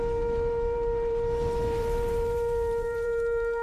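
A shofar (ram's horn) blowing one long, steady note, with a low rumble underneath.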